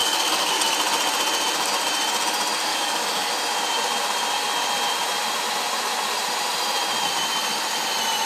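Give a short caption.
Hilti cordless hammer drill in drill mode at speed 1, driving a spade bit into a thick wooden beam.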